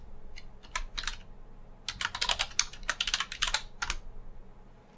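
Typing on a computer keyboard: several quick runs of keystrokes as a new password is typed and then typed again to confirm, ending with a single sharp key press near the end.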